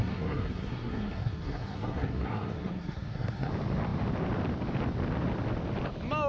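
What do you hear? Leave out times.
Wind buffeting the microphone over the steady wash of breaking surf.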